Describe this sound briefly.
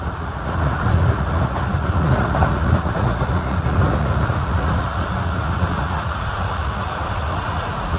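Passenger train running at speed, heard from inside the carriage: a steady low rumble of wheels on the rails.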